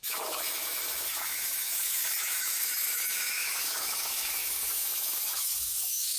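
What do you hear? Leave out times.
CNC plasma cutter torch cutting quarter-inch plate.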